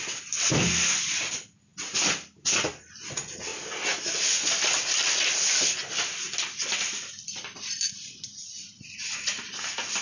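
Cardboard TV box and foam packing being handled. A heavy thump comes about a second in, then two sharper knocks, then a few seconds of cardboard scraping and rubbing. Quieter rustles follow.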